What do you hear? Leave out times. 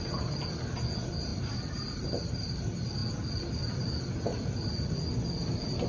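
A cricket chirping in a steady, high-pitched pulsing trill, over a low background rumble.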